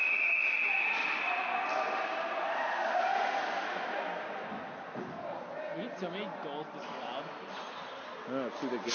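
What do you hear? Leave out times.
Ice hockey play in an indoor rink: puck and sticks knocking and thudding against the boards, with players' voices calling out.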